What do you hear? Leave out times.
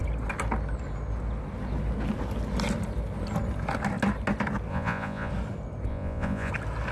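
Muddy water being poured off the rim of a plastic bucket onto grass, a faint trickle and slosh over a steady low rumble. Sharp clicks and knocks come in two clusters.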